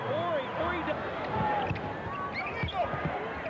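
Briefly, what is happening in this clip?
A basketball bouncing on a hardwood arena court during live play: a string of separate bounces over steady arena noise.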